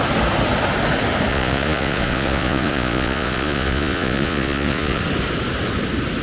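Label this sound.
river rapids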